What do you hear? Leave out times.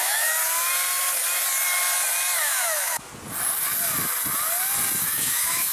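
Ryobi 40-volt brushless 14-inch battery chainsaw cutting limbs off a felled spruce in three spells with two short stops, its electric motor whine sliding up and down in pitch as the chain bites into the branches and frees again.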